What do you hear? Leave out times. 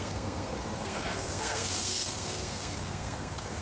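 Burgers sizzling over a gas grill's open flames, with a metal spatula scraping and clinking on the grill grates a few times as the patties are lifted off.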